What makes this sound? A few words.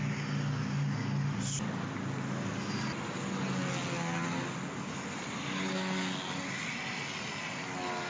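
RC aircraft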